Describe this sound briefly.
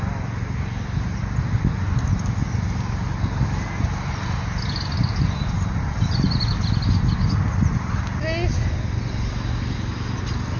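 A piebald cob pony's hooves thudding softly on grass turf as it trots and canters around on a lead rope, over a steady low rumble.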